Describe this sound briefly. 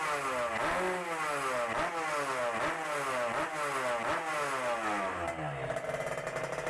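Yamaha RX-King two-stroke single-cylinder engine, fitted with a genuine YZ ignition magnet, being revved hard under test.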